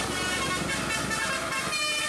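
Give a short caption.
Tour bus's multi-tone 'telolet basuri' horn playing a tune of quick stepping notes.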